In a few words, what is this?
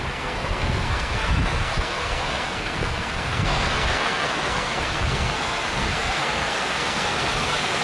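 creek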